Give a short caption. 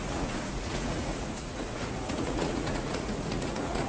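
Steady rain falling outdoors, a continuous hiss with many individual drops ticking on hard surfaces.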